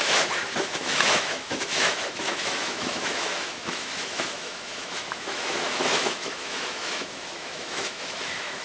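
Cloth rustling and swishing in irregular soft brushes as a two-layer sewn fabric bag is pulled and pushed right side out through a small opening in its seam.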